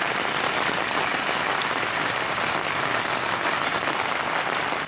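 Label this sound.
frying eggs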